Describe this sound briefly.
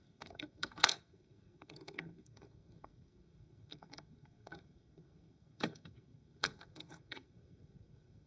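Plastic parts of a Hexbug Witch Doctor BattleBot toy being handled and pressed: irregular clicks and taps.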